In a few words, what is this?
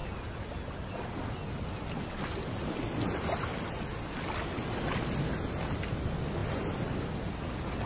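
sea waves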